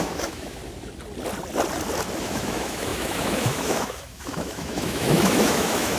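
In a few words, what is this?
sea waves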